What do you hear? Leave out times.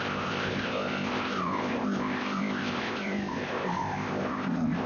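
Sea-Doo GTI 155 jet ski running under way, its engine note wavering up and down with the throttle over the rush of wind and spray.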